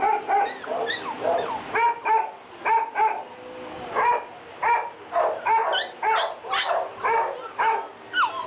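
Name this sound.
dog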